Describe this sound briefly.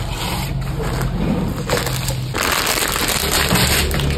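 Crinkling and rustling of packaging while a cardboard box is opened and a cloth drawstring bag is lifted out, with a few soft knocks and clicks from handling the box.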